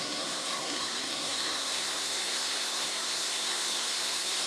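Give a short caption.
Supercharged engine of a super modified two-wheel-drive pulling truck at full throttle, hauling the weight-transfer sled.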